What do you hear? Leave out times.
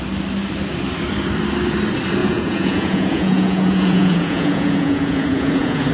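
Garbage truck approaching, its engine running with a pitch that steps down a few times and getting louder.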